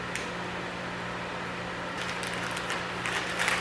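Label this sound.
plastic bag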